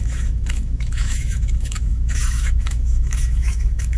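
Scissors snipping lengthwise through a red crepe-paper streamer, a steady run of short cuts several times a second.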